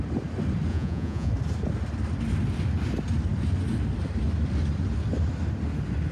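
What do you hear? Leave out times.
Double-stack intermodal freight train passing close by: a steady, loud low rumble of steel wheels on rail, with scattered clicks and clanks from the passing well cars.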